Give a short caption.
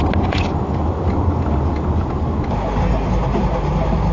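Steady low road and engine rumble of a car as heard inside the cabin.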